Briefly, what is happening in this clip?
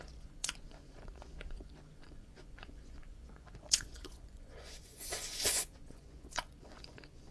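Close-up chewing and biting of a Lotus Biscoff cookie donut: soft crumbly crunching and many small mouth clicks.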